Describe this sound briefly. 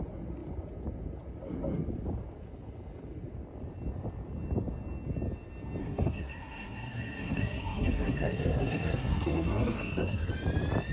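Metro-North electric multiple-unit train moving past the platform on rails, with a low rumble and wheel clatter.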